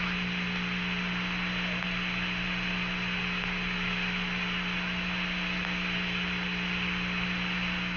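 Steady hiss and electrical hum of an Apollo air-to-ground radio channel left open between transmissions, with a few faint clicks.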